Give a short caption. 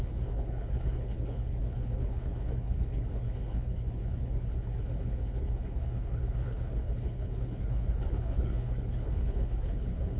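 Car engine idling while stopped, a steady low rumble heard from inside the cabin.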